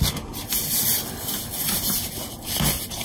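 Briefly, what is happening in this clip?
Hands gripping and twisting a plastic paintbrush tube to work its cap open.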